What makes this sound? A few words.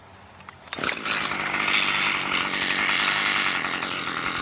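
chainsaw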